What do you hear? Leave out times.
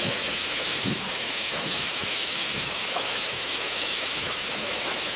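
Steady hiss of minced-meat skewers sizzling on a hot flat-top griddle, with faint background voices now and then.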